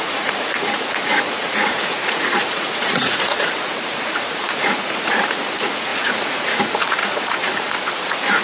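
A cat chewing and biting on a thin cord, heard as faint, irregular clicks and crunches. One louder click comes a little over three seconds in.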